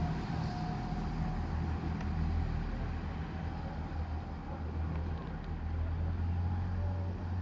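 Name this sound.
train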